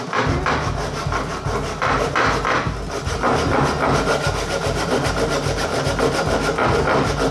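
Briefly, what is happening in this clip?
Hand saw rip-cutting with the grain down into the top of a wooden hatchet handle held in a vise, in steady back-and-forth strokes: cutting the kerf for the wedge.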